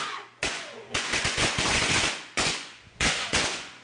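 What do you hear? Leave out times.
Firecrackers going off in rapid strings.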